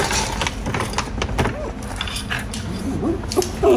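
Cavalier King Charles spaniel grumbling for food: short, bending, growly whine-like vocal sounds, loudest near the end, among scattered sharp clicks and taps.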